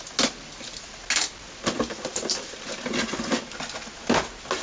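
Cardboard parts box and bagged plastic kit parts being handled and lifted out: a few sharp taps and knocks, the loudest about three and a half seconds in, with soft crinkling and rustling between.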